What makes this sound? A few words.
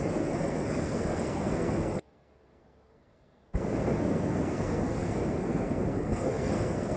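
balloon burner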